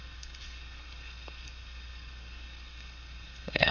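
A few faint computer mouse clicks over a steady low electrical hum. A short, louder burst of noise comes near the end.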